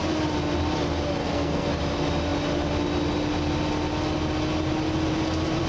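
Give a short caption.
Volvo B7TL double-decker bus's engine cooling fan whining loudly (the 'hoover' sound) over the engine and road noise while the bus is moving.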